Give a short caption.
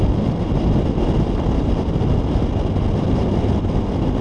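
Steady rush of wind and road noise from a Toyota Tundra pickup driving, with the wind blowing across a roof-mounted microphone.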